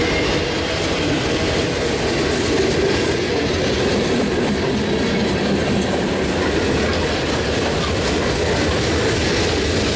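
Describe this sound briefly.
Freight cars of a long mixed train rolling steadily past, with a continuous rumble and clickety-clack of wheels over rail joints.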